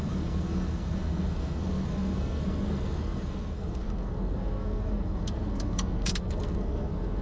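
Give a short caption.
Toyota Tacoma pickup driving at highway speed, heard from inside the cab: a steady rumble of engine and tyre noise.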